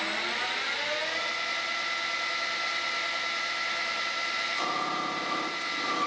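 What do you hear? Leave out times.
Metal lathe starting up.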